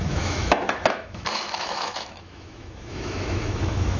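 Small plastic clicks and a brief rustle from fingers working the clogged tip of a glue bottle: two sharp clicks about a second in, then a short high rustle. A steady low rumble fills the rest and drops away for a couple of seconds after the clicks.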